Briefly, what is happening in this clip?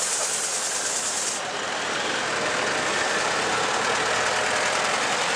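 Diesel engines of East German Fortschritt ZT 300-series tractors running as the tractors drive slowly past.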